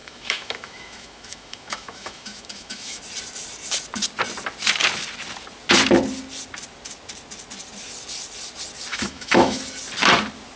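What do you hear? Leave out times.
Bristle brush stroking a pine tar and linseed oil finish onto a wooden axe handle: soft, repeated rubbing and scratching. A handful of sharp knocks punctuate it.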